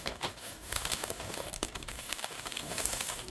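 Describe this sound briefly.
A chalk pounce sock rubbed and dabbed over a perforated paper pattern laid on a car's side panel, the paper rustling and crinkling with soft, irregular scratchy strokes.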